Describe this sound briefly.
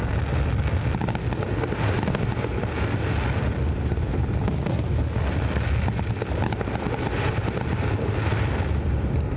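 Professional fireworks display firing a dense, unbroken barrage: aerial shells bursting in quick succession with sharp cracks and crackle over a continuous low rumble.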